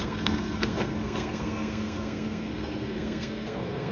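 Car driving on a gravel road, heard from inside the cabin: a steady engine and road drone with a few sharp ticks in the first second. Near the end the drone shifts higher.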